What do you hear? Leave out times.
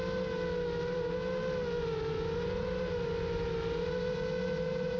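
FPV quadcopter's brushless motors and propellers whining steadily, the pitch wavering slightly with throttle.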